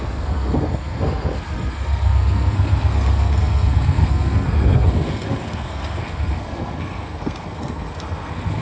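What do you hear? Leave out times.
Freight train led by Kansas City Southern, Union Pacific and Canadian Pacific diesel locomotives rolling across a steel girder bridge: a loud, uneven low rumble with scattered clanks from the wheels and rails.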